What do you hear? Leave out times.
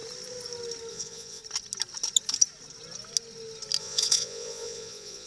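Eating sounds: irregular sharp clicks and smacks from peeling cooked shrimp by hand and chewing. Under them run a faint, slowly wavering tone and a steady high-pitched whine.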